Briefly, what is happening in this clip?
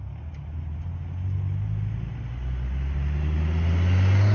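A car accelerating hard.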